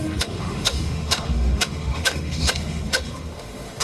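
Steel claw hammer striking a nail, driving it through a wooden stick into a round slab of fresh-cut wood, at a steady rate of about two blows a second over a low rumble.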